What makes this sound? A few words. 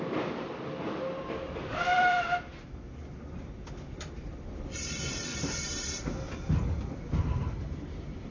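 metro train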